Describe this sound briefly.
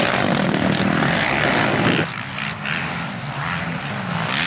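Racing quad bikes' engines revving hard around a dirt track, the pitch climbing and dropping as the riders accelerate, shift and back off. The sound changes abruptly several times.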